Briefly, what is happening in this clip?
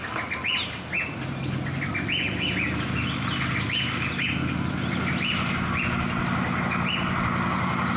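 Toyota 76 Series Land Cruiser's V8 turbo-diesel driving across a river causeway and up the track, its engine getting steadily louder as it approaches.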